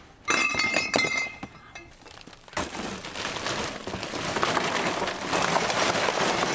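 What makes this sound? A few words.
dishes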